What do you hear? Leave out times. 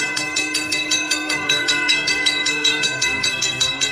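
A crossing bell rings steadily while an approaching CN freight train's EMD SD75I locomotive sounds its multi-note air horn in the grade-crossing pattern: long, long, short, long. After the last blast the train passes close by, with loud rushing noise and wheels clacking over the rail joints.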